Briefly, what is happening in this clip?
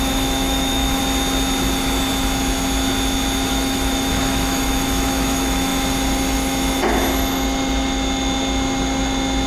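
Doosan Puma 300C CNC lathe running a program: a steady machine hum as the turret travels and the 12-inch hydraulic chuck spins on the spindle.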